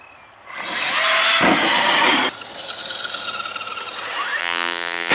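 Electric motor of an RC truck whining at full throttle as it launches off a dirt jump: it starts about half a second in, eases off briefly, then winds up again with a rising whine near the end.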